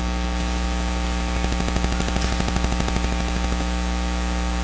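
Steady electrical mains hum with a faint static hiss, no voice.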